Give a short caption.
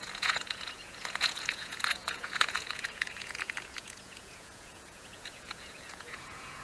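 Plastic protein-bar wrapper crinkling as it is torn open and handled.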